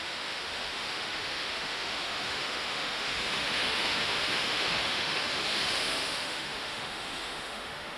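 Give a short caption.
Atlantic surf breaking and washing up a sandy beach.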